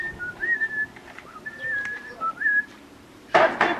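A person whistling a short tune, a single clear note line that steps and slides between held notes and stops about three seconds in. Near the end comes a short, loud burst of noise.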